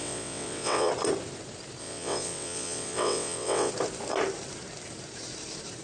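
Irregular sharp metallic clicks and clinks from a steel socket wrench and adapter being turned by hand on the threaded heating element of a boiler, backing it off slowly.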